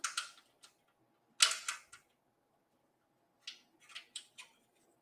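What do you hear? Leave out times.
Irregular small metallic clicks and light rattles in several short clusters, as a screw and the steel drive bracket are handled while the screw is lined up with its hole in a desktop computer case.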